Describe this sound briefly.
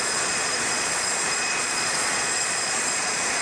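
Leaf blower running flat out, a loud steady rush of air with a high whine held on one pitch, blowing sawdust and loose dirt off the ground.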